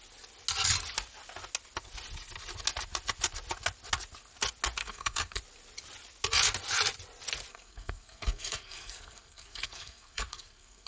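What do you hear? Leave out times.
Scattered clicks, knocks and short scrapes of plastic from handling an HP laptop: it is turned over and its bottom service cover is pried and lifted off.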